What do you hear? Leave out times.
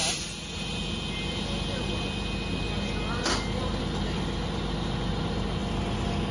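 Transit bus engine idling at a stop, a steady hum.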